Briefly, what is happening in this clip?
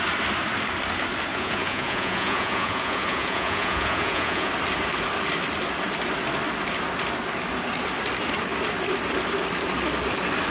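Model trains running on a layout's track: a steady rattle of small wheels on rails.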